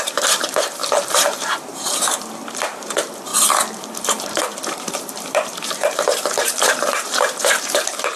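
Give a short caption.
Ground pork and egg mixture being stirred with a utensil in a stainless steel mixing bowl: rapid, irregular clicks and taps of the utensil against the metal bowl.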